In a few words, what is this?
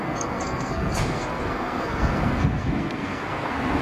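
fire engine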